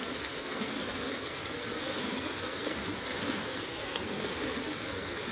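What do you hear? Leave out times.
Steady rushing of a fast-flowing river over its rocky bed, with a few faint small knocks.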